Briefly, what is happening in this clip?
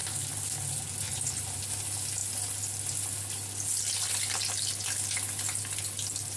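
Mutton kola balls deep-frying in hot oil in a steel kadai.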